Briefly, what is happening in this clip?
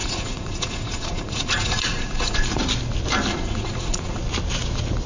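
Light clicks and rustling of gloved hands handling a transmission cooler line fitting and tools.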